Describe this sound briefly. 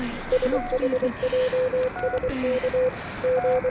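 Radio signal: a tone beeping on and off in quick, uneven pulses over a hiss.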